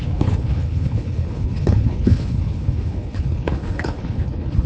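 Tennis rally on a clay court: a series of short, sharp pops from racket strikes and ball bounces, about six in five seconds, the loudest nearly two seconds in. A steady low rumble runs underneath.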